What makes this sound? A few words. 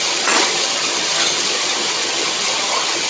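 spoon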